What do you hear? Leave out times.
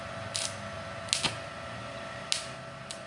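Stick welding with a 3.2 mm electrode at about 80–90 A on a Multipro Solid 125A-ST IGBT inverter welder.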